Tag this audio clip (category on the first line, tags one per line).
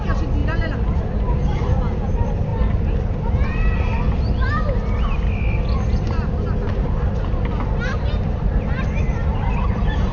Soundscapes > Nature
birds
kids
park
playground